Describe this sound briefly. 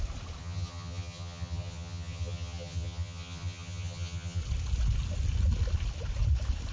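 Water trickling steadily.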